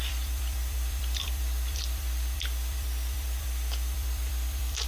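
A person biting and chewing a soft custard-cream bun: a few faint, scattered wet mouth clicks. A steady low hum runs underneath.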